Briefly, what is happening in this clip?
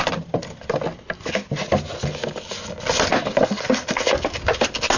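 Cardboard backing cards tearing and plastic blister packs crinkling as die-cast monster trucks are pulled out of their packaging, in irregular rips and crackles.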